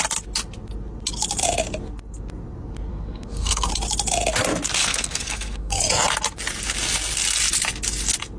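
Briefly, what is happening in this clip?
A few sharp clicks and taps.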